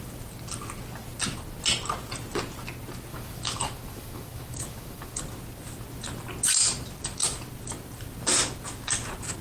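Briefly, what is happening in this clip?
Close-miked mouth sounds of a man eating: chewing with wet lip smacks and clicks, irregular.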